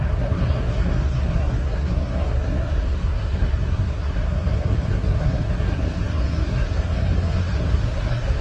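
A car moving slowly, its engine and road noise a steady low hum.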